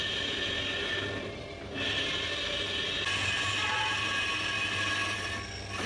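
Lathe cutting tool facing a spinning splined metal disc: a steady, high metallic screech made of several tones over a low hum. It breaks off briefly about one and a half seconds in and again near the end.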